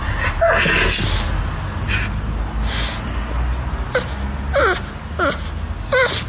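Pug whimpering in short, high, wavering whines that fall in pitch, one about half a second in and then four more in quick succession in the second half.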